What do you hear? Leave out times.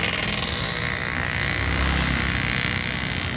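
Road traffic on a city street: a steady engine and tyre rumble with vehicles passing one after another.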